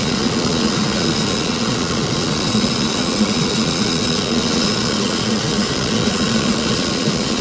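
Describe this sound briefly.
Saab 340's General Electric CT7 turboprop engine running steadily at ground idle, a continuous drone with a high turbine whine over it.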